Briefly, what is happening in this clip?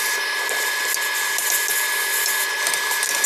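Hot air rework station blowing steadily, with a steady high whine, while scattered sharp clicks and ticks come and go as the keyboard plate is pried off its heat-softened plastic stakes.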